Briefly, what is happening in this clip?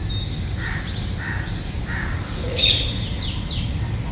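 Birds calling over a steady low background noise.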